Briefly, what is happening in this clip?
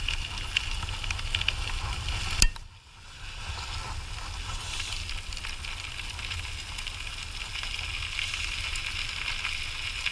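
Dog scooter rolling along a trail, its tyres giving a steady low rumble with a faint hiss, broken by three sharp knocks.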